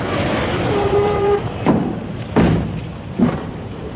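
Steady background rumble with a short horn toot about a second in, followed by three dull thuds.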